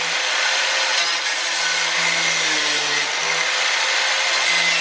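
Angle grinder running steadily, cutting metal under a BMW E30: an even grinding hiss with a thin high whine.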